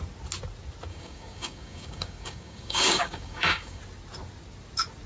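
Hands handling a Bergeon watch-repair micrometer, metal parts rubbing and clicking: faint scattered ticks, a brief rub about three seconds in followed at once by a sharp click, the loudest sound, and a lighter tick near the end.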